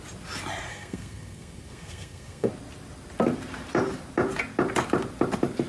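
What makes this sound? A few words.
engine case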